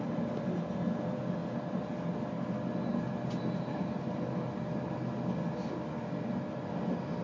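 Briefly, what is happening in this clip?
Interior running noise of an InterCity 225 Mark 4 passenger coach at speed: a steady rumble of wheels on rail with a few faint steady hums.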